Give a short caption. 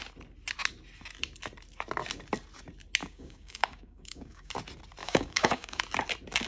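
Inflated latex modelling balloons rubbing and squeaking against each other and the hands as they are twisted and locked into a figure, in quick irregular strokes.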